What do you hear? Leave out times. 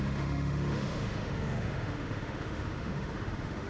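A motor vehicle's engine passing.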